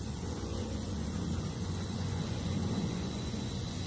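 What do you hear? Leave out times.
Muddy floodwater rushing steadily through a grated culvert outlet.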